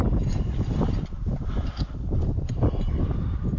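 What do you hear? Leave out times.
Steady low rumble of wind on the microphone of a climber's body-mounted camera, with scattered clicks and scrapes of rope, gear and hands on sandstone as the climber moves up the rock.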